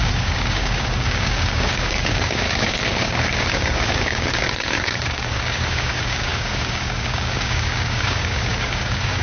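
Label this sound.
rain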